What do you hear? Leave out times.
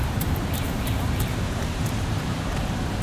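Wet city street ambience: a steady low traffic rumble with scattered small ticks.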